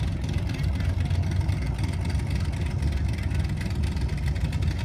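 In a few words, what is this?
drag race engines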